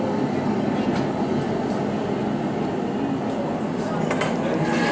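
Steady low roar of a glassworks furnace and burners, with a few light clicks of steel tools on hot glass.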